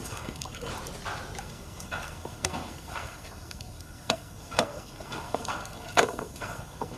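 A wet skein of indigo-dyed silk yarn being dipped and worked in an indigo dye vat, with soft handling and liquid sounds. A few sharp knocks stand out, the loudest about five and a half seconds in.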